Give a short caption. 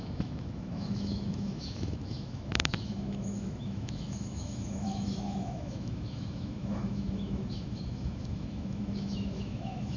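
Outdoor wildlife ambience.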